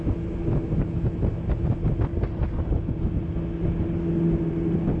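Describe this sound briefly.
Outboard motor of a small jon boat running steadily under way, an even engine drone with a constant pitch. Short knocks from the hull meeting the water are scattered through it.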